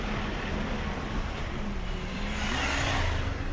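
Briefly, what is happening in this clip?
Car driving on a rough gravel road, heard from inside: a steady engine and road rumble.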